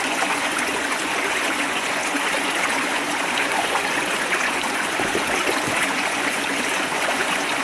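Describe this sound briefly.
River water flowing and rushing steadily.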